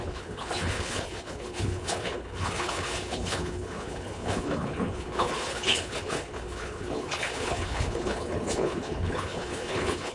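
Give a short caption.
Laundry being hand-washed in a basin of soapy water: wet fabric scrubbed and rubbed together by hand, with irregular splashing and sloshing of water.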